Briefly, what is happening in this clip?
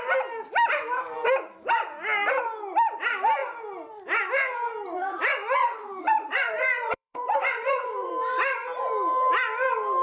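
Dogs howling: long, wavering howls that overlap one another, with a few short breaks.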